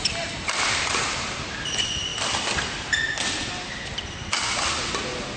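Badminton doubles rally: rackets strike the shuttlecock about once a second, each hit echoing in the hall, with short high squeaks of shoes on the court mat and voices in the background.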